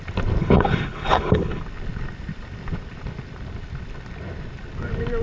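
Three sharp knocks against the plastic kayak hull between about a half and one and a half seconds in, from the landing net and the netted flathead being handled on board. Under them runs a steady hiss of rain falling on the water.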